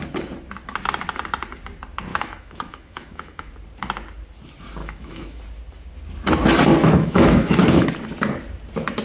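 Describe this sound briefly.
Small handling sounds from hand-cleaning a plastic hammer drill: scattered light clicks, taps and rubbing.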